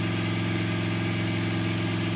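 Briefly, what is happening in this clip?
Fuel-injected 320 cubic inch Buick straight-eight in a land-speed lakester, idling steadily.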